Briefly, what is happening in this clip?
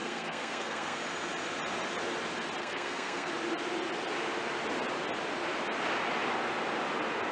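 New York City subway train moving through an underground station: a continuous rumble and rail noise.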